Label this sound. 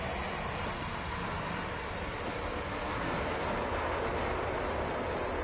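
jet airliner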